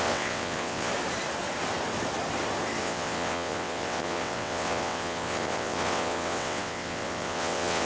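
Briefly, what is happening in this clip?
Long freight train of autorack cars rolling past on the rails: a steady rushing noise of wheels and cars with no distinct clanks or horn.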